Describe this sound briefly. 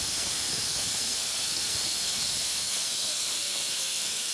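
Zipline trolley pulleys running along the steel cable, heard from the rider's position.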